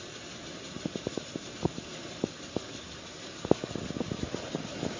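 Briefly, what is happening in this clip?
Tractor-driven threshing machine running steadily, a constant mechanical hum.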